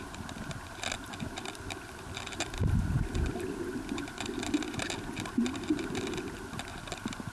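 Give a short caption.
Underwater sound picked up by a camera submerged over a coral reef: scattered irregular clicks and crackles, with a few low thuds from water movement against the camera.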